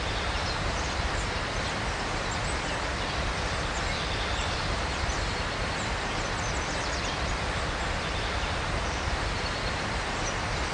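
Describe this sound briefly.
Outdoor ambience: a steady hiss with a low rumble underneath, and small birds chirping in short, quick, high calls scattered through it.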